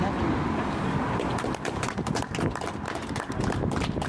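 A small crowd clapping, starting about one and a half seconds in, over a low murmur of voices.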